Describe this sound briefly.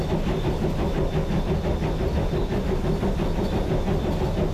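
Polson 70 steam locomotive under way, heard from inside its cab: a loud, steady rumble and fast, even clatter of the running engine and wheels on the rails.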